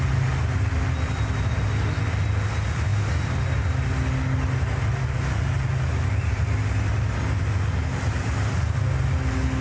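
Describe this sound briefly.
Loud, steady arena ambience dominated by a deep low rumble, with faint held tones coming and going over it.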